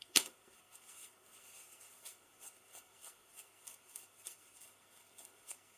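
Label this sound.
tissue dabbing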